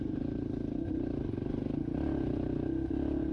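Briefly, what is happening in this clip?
Yamaha TT-R230's air-cooled four-stroke single-cylinder engine running under way at a fairly steady pitch, with a few light knocks over it.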